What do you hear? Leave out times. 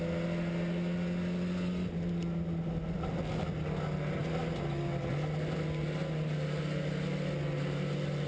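IMCA Sport Compact race car's four-cylinder engine heard from inside the cockpit, running hard at high revs on a dirt oval.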